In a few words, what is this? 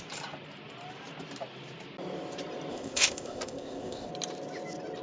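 metal clinking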